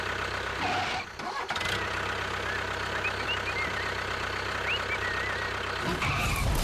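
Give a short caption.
Tractor engine running steadily.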